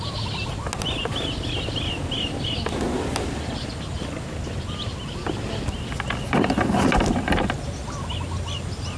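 Birds calling: a quick run of repeated high chirps about one and a half seconds in, and a few scattered chirps later. A short burst of rustling noise, the loudest sound, comes about six and a half seconds in.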